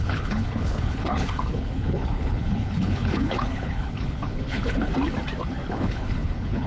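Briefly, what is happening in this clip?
Water slapping against the hull of a drifting fishing boat over a steady low rumble of sea and wind, with scattered short knocks.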